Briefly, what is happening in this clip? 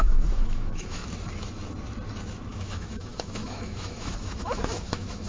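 Trading card boxes and packs being handled and opened.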